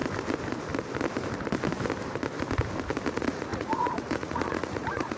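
Fireworks going off in a fast, unbroken string of sharp bangs and crackles, with one deeper boom about two and a half seconds in.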